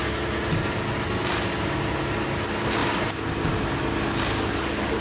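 Jet boat's engine running steadily, a low droning hum heard from aboard, with a few short whooshes of hiss over it.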